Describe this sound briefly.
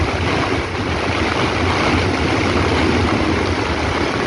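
Heavy rain and strong wind in a storm, a loud, steady rushing noise with wind buffeting the microphone.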